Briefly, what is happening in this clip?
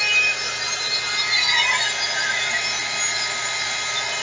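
Handheld craft heat gun blowing.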